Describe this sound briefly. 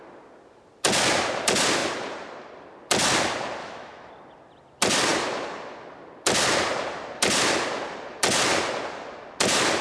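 AR-15 rifle chambered in .223 Wylde, fired semi-automatically.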